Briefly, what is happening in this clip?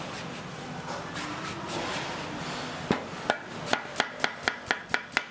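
Knife chopping food on a cutting board.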